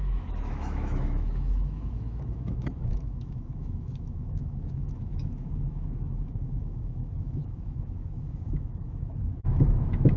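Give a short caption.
Car interior sound picked up by a dash cam: engine and road noise of a car driving in town traffic.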